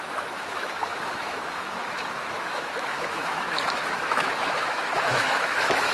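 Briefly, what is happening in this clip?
Shallow creek water rushing and splashing around the hull of a Pro Boat River Jet RC jet boat as it runs over a rocky riffle.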